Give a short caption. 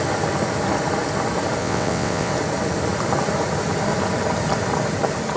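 Jetboil canister stove burner running with a steady hiss, its two cups of water at a full boil.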